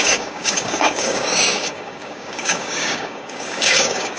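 Box contents and packaging being handled on a table: rustling and light clicks, with one sharper knock about a second in.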